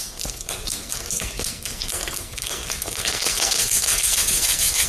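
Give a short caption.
Disposable gloves rubbing and crinkling as hands roll and knead a lump of two-part epoxy sculpting putty, in short uneven strokes.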